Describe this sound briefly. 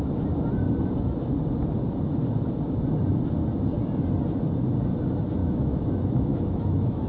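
Steady road noise inside a car cruising at motorway speed: a low, even roar of tyres on the road surface, engine and wind that does not change in level.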